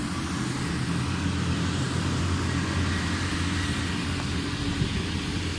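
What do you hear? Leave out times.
Electric air blower running steadily to keep an inflatable bouncy castle up.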